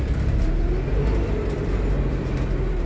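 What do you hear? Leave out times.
Diesel engine of an Alexander Dennis Enviro400 MMC double-decker bus, heard loud from inside the passenger saloon. It idles steadily.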